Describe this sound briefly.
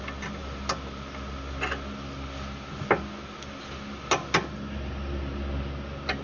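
Allen key and wrench clicking and clinking against the rear sway bar end link of a Jeep Cherokee KL while it is being unbolted.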